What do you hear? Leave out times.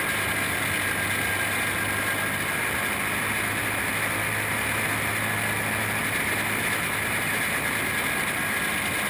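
Quarter midget race car's single-cylinder flathead engine running steadily at racing speed, heard on board the car.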